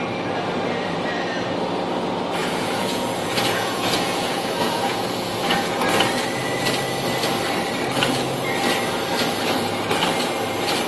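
Assembleon Emerald-X II SMT pick-and-place machine running: a steady mechanical hum, joined about two and a half seconds in by a high hiss and rapid, irregular clicks as the placement heads move and set components, until shortly before the end.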